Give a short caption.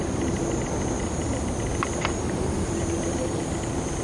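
A steady, high-pitched chorus of insects chirring.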